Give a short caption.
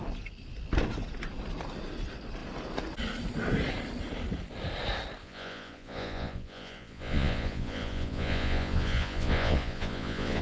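Mountain bike rolling fast down a dirt forest trail.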